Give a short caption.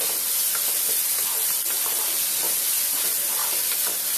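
Sliced onions, carrots and green peas sizzling in hot oil in a non-stick kadhai, a steady frying hiss. A wooden spatula stirs and scrapes through them now and then.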